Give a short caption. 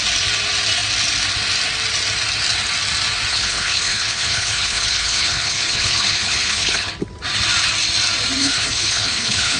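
Toy gearbox motor of a Zoids Death Stinger scorpion model whirring and clicking steadily as it walks, driven from a wired remote control.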